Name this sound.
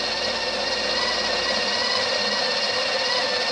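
coffee grinder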